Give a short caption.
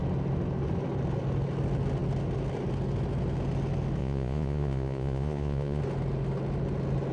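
Small four-seat helicopter's engine and rotors running, heard from inside the cabin as a loud, steady low drone while the helicopter comes in to land on grass.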